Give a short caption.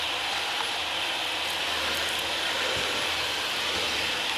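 Dyson DC40 upright vacuum running steadily with a high whirring motor, sucking up grit and crumbs from a tiled floor; a few sharp clicks and crackles.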